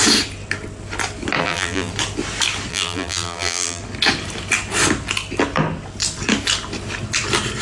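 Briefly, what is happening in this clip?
Close-miked eating sounds: wet chewing and lip smacking in quick clicks, with a few longer sucking slurps.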